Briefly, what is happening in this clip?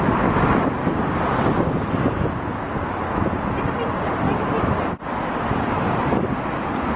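City street traffic: cars running and passing along a busy road, with a steady low engine hum in the first part.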